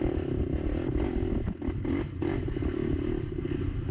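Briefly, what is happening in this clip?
Race ATV's engine running hard under the on-board camera, with frequent knocks and rattles from the machine bouncing over a rough dirt trail.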